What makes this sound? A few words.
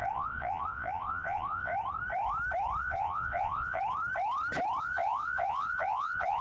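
ambulance siren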